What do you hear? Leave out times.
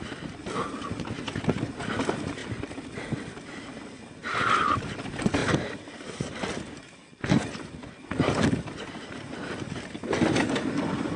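Mountain bike ridden along a dirt trail: steady tyre and wind noise, with frequent knocks and rattles of the bike over bumps and a few brief squeals.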